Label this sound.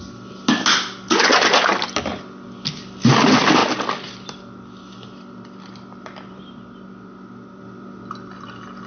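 pouring liquid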